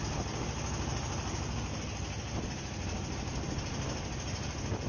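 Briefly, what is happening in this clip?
Engine of a wooden river boat running steadily under way, with an even hiss over it.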